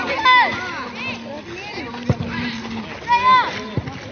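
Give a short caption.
Players' voices shouting short calls across the pitch, a few times, with a few sharp knocks of the football being kicked in between.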